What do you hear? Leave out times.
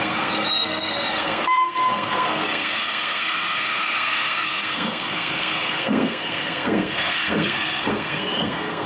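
Steam locomotive, the Ivatt class 2MT, hissing steam.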